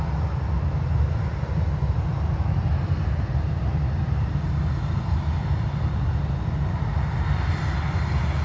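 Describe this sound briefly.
Jet engines of a taxiing Ryanair Boeing 737 at taxi power.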